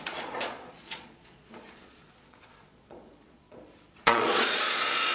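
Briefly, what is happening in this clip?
Steel buggy tire clanking and knocking as it is handled and set against an abrasive chop saw.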